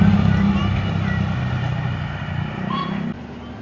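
A motor vehicle's engine running close by, loudest at first and fading steadily as it moves away, then dropping off suddenly a little before the end. Faint voices can be heard behind it.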